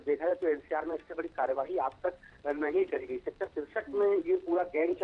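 A man talking over a telephone line, the voice thin and narrow in pitch range, speaking continuously.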